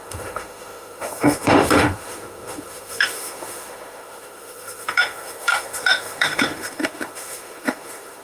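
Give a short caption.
Hard plastic figure parts handled and fitted together: scattered clicks, taps and short scrapes as the figure's foot pegs are worked into its plastic display base, coming in a few bunches with pauses between.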